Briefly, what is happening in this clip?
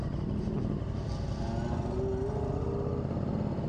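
Motorcycle engine running while riding, its pitch wavering up and down.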